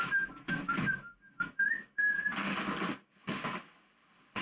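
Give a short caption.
A man whistling a few short wavering notes while rummaging through boxes and packaging, over bursts of rustling and knocking.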